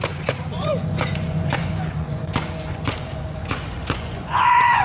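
Tippmann Cronus .68 caliber paintball marker firing about nine single shots in quick, uneven succession. A person cries out loudly near the end.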